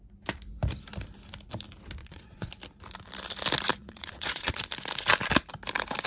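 A Pokémon Celebrations foil booster pack being torn open by hand, the wrapper crinkling and ripping in the second half. Before that come a few small clicks and taps of handling.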